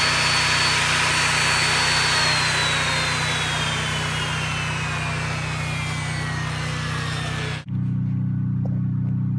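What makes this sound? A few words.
router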